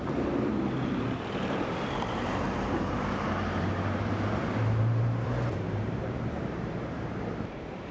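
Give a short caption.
Road traffic noise: vehicle engines running and tyres on the road.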